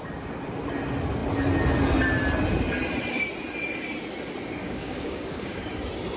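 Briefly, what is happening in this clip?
Amtrak Wolverine passenger train passing close by.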